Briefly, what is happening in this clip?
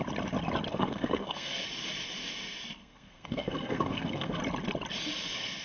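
Scuba regulator breathing underwater: a short hiss of air drawn through the demand valve.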